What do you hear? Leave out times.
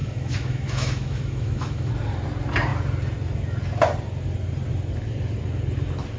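Irregular knocks and clicks of PSD speaker cabinets and their metal rigging frames being handled and fitted together.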